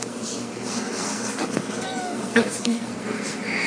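A domestic cat giving a short, faint meow about halfway through, followed by a couple of soft knocks and rustling as it plays.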